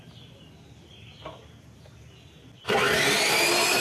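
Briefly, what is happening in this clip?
Clicks and knocks of iron rods being set and clamped in a cut-off saw's vise, with a rooster crowing in the background.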